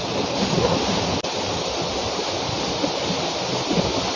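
Heavy rain pouring down, a steady rushing hiss.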